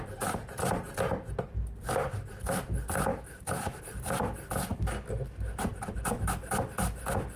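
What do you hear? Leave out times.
Chef's knife slicing an onion on a wooden cutting board.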